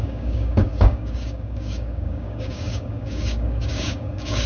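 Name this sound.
rubbing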